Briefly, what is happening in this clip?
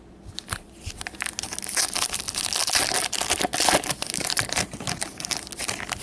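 A few sharp clicks.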